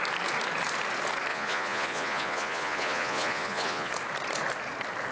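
Audience applauding, many hands clapping, easing off slightly near the end.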